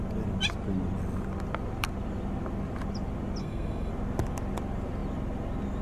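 Outdoor ambience: a steady low hum with scattered sharp clicks, one short wavering animal call about half a second in, and two brief high chirps a few seconds later.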